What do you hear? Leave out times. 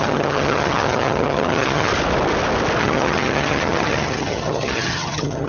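Steady wind rushing over the microphone from a car driving over sand, with the vehicle's road and engine noise underneath.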